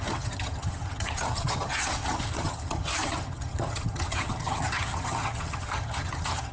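Irregular clicks, knocks and light rustling of things being handled close to the microphone, with two louder knocks about one and a half and two and a half seconds in.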